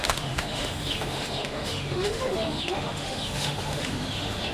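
Chickens: a rapid run of short, high peeps, several a second, with a lower call in the middle.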